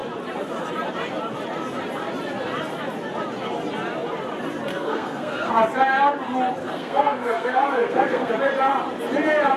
Togbe Tawiah St, Ho, Ghana - church of ARS service: Free praying by the fire
church of ARS service: Free praying by the fire. This is my favourite part where all churchmembers start to share their personal wishes and questions with the Almighty. Surely He is the Greats Multitasker. The sound for me is mesmerizing.